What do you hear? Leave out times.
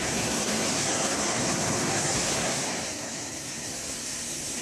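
Ocean surf breaking and washing up a sandy beach, the rush of water swelling and fading as each wave comes in and draws back.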